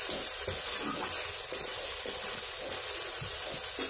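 Rice frying and sizzling in oil in a wok, stirred with a metal spatula that scrapes and knocks against the pan at irregular moments over a steady hiss.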